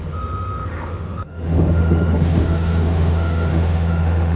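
Vehicle reversing alarm beeping steadily over a diesel engine running. After a sudden change about one and a half seconds in, a mobile concrete mixer truck's engine is louder and its backup alarm gives short, evenly spaced beeps as it reverses, with a thin high whine over them.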